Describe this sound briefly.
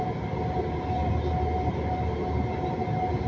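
VAL 208 rubber-tyred automatic metro train running at a steady speed through a tunnel, heard from inside the car: an even rumble with a constant high whine.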